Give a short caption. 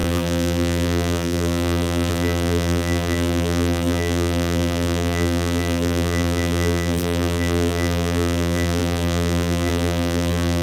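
Panasonic KX-TGF570 cordless handset's keypad beeps: short, faint high beeps at irregular intervals as menu buttons are pressed, over a steady low hum.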